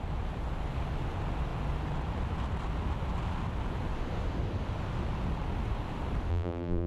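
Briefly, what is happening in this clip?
Wind rushing hard over a helmet-mounted camera's microphone during a tandem skydiving freefall, a steady loud roar.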